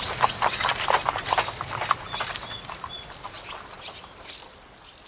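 Horse's hooves clip-clopping on a hard surface, about three or four knocks a second, fading steadily away. A few short high chirps sound over them.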